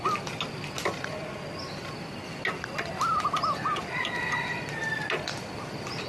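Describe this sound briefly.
Zebra dove (perkutut) calling faintly.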